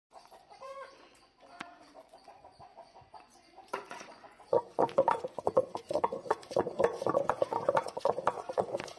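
Chickens clucking: a few separate calls at first, then louder and close-packed clucking from about four and a half seconds in.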